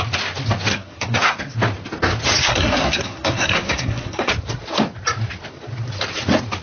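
Steel trowel scraping and clinking against a hawk and a mortar bucket, with repeated sharp taps and slaps as wet mortar is scooped up and thrown onto a wall.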